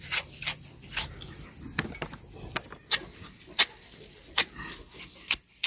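Curved sickle blade shaving the skin off a large mankanda tuber and cutting into its flesh: a run of short, sharp scraping cuts, irregular, about two a second.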